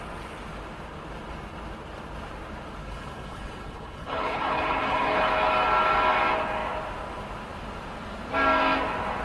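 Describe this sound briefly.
Norfolk Southern freight locomotive's air horn sounding the grade-crossing signal.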